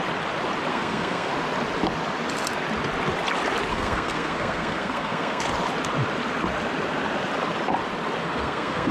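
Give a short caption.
Moving river water rushing and splashing steadily, with frequent short, sharp splashes and knocks scattered through it.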